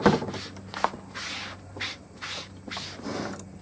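Leather dye being rubbed onto a leather belt with an applicator: a series of short rubbing swishes, with a couple of light clicks between them.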